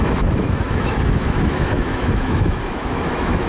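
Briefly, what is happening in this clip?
Diesel-hauled passenger train pulling into a station: the locomotive approaches with a steady hum.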